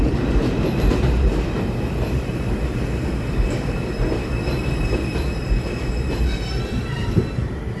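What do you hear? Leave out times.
R142 subway train pulling into the station and slowing to a stop.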